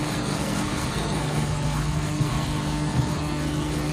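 Screw-driven Aritco 7000 Flexi platform lift travelling down, its drive motor giving a steady low hum. There is a single small click about three seconds in.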